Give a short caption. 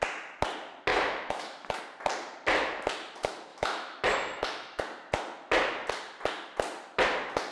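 Flamenco palmas.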